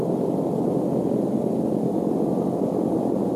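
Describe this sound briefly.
Steady low rushing background noise with no distinct bird calls.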